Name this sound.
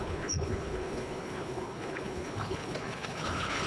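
kingfisher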